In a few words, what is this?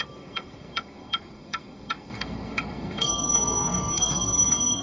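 clock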